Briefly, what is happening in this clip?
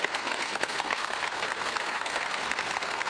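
Lecture-theatre audience applauding.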